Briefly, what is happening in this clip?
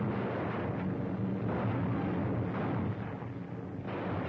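Biplane engine drone: a loud, steady, coarse rushing noise over a low hum, dipping and rising in level a few times.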